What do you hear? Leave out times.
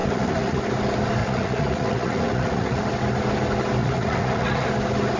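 Crane engine running steadily at idle, an even hum.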